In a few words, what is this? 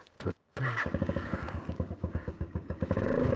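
motorcycle engine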